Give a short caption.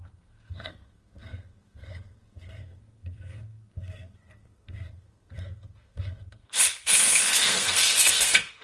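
A hand countersink scrapes the edge of a hole in the cast metal of a drill stand, in light, evenly repeated strokes.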